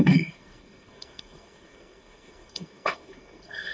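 Computer mouse clicks: a few faint, scattered clicks in a quiet room, with a short louder knock at the very start and a brief faint hiss near the end.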